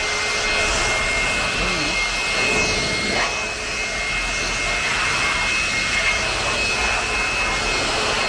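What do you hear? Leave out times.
Handheld electric air blower running steadily, a high whine over rushing air, blowing water off a freshly washed car's paintwork; it comes on abruptly.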